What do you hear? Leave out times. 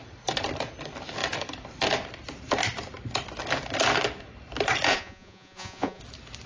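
Pens, markers and other small stationery clicking and rattling against clear plastic organizer trays as a hand rummages through a desk drawer.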